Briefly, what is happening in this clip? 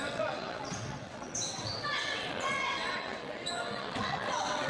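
Basketball game sound in a gymnasium: a basketball dribbling on the hardwood court amid indistinct shouts from players and spectators, echoing in the large hall.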